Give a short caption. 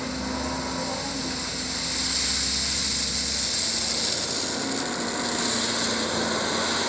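Volvo EC210B crawler excavator's diesel engine running steadily with a whine as it digs and shifts crushed stone.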